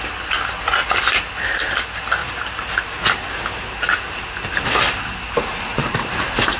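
Products and packaging being handled: a string of light clicks and short rustles at irregular intervals, a couple of them louder.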